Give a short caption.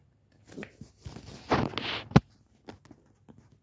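Handling noise as a die-cast toy car and the camera are moved about on a foam play mat.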